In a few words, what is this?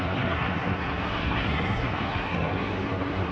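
jet engine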